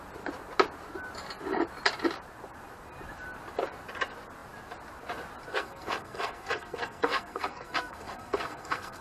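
Small wooden and metal clicks and rubbing as hands handle a drilled wooden block with a bolt set in it: a few scattered knocks in the first two seconds, then a run of light taps about three a second near the end.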